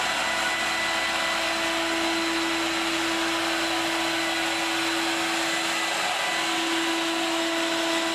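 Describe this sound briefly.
Ninja Warrior Century 400 portable carpet extractor running steadily: an even vacuum-motor drone with a constant low hum.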